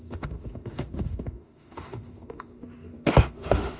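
Handling of a cardboard toy box with a clear plastic window: scattered light knocks and rustles, then two louder thumps a little over three seconds in.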